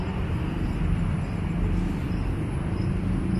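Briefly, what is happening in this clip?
Street traffic.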